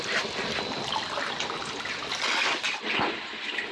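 Spirit from a homemade still's first distillation of cashew-apple juice trickling and dripping from the outlet tube into a steel funnel and plastic water jug, with a louder burst of noise a little past halfway.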